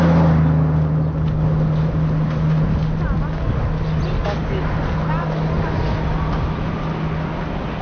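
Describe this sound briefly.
Road traffic beside a roadside walk.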